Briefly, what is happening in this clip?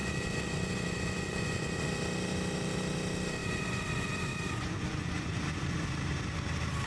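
Triumph Bonneville Bobber Black's 1200 cc parallel-twin running at highway cruising speed, heard from the rider's seat. The engine note dips and picks up again a few times as the throttle is eased and reopened.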